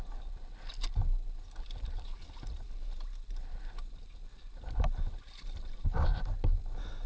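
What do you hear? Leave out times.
Water sloshing and splashing around a mired two-wheel-drive motorcycle as it is heaved about by hand. Several knocks and thumps stand out.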